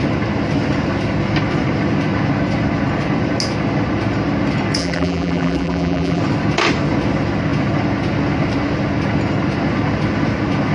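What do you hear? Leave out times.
Steady drone of a ship's running machinery, low and even with a few steady tones in it. A few light clicks break through.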